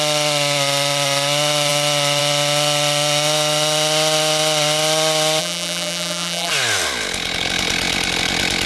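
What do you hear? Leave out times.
Two-stroke chainsaw idling, revved up and down a few times.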